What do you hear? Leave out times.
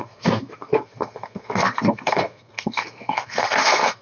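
Foil baseball card packs crinkling and rustling as they are gathered up and shuffled by hand, in a rapid run of short irregular crackles.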